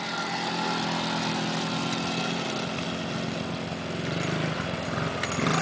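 Small engine of a child's youth ATV running under throttle as it rides through mud, its pitch wavering as the throttle changes. Near the end a child's small dirt bike comes in close and its engine gets louder.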